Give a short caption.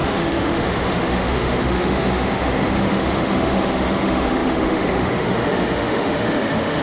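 Jet airliner engines running, with a steady rumble throughout.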